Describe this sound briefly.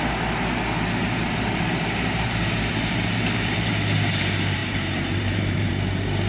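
Farm tractor running steadily while pulling a rotary mower across grass: a constant low engine drone that does not change.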